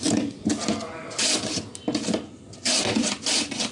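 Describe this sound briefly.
Raw potatoes being sliced on a plastic mandoline slicer: each push of the potato across the steel blade gives a short rasping scrape.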